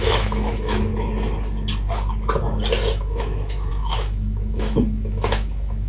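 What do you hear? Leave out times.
Close-up chewing and wet mouth clicks and smacks of someone eating spicy papaya salad with soft rice noodles, in many short scattered sounds. A low steady hum runs underneath.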